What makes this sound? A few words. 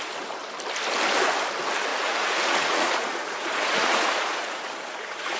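rushing noise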